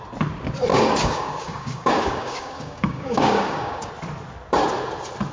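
Tennis rally: rackets strike the ball back and forth, a sharp hit about every second and a quarter with fainter bounces in between. Each hit rings on in the echo of the indoor tennis hall.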